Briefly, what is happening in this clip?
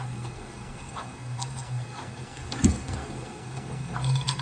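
Scattered light clicks and taps of small metal parts being handled: a metal carburetor float being taken out of an alligator clip and turned in the fingers, the soldering iron's tip knocking against it now and then.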